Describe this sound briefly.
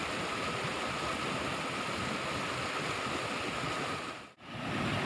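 Steady rushing of a small waterfall pouring over rocks into a stream pool.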